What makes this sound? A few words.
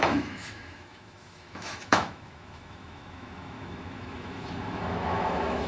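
fabric rubbing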